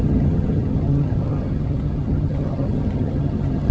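Steady low rumble of a car driving on a paved road: engine and tyre noise heard from inside the cabin.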